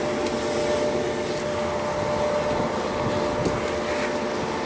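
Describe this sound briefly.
Red Lion Big Cat cement mixer's electric motor running with a steady hum and whir.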